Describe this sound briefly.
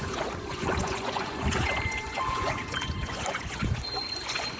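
Small waves lapping and splashing irregularly at the water's edge.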